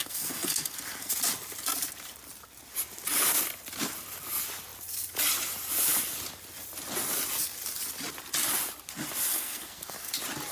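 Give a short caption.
Water buckets and tank heaters being handled and set down in straw and snow: irregular knocks, scrapes and rustling.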